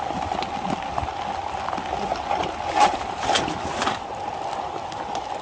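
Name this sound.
rustling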